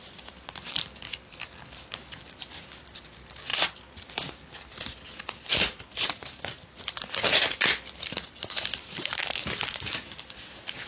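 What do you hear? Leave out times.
Crinkling and tearing of a foil Pokémon booster pack wrapper, with cards being handled.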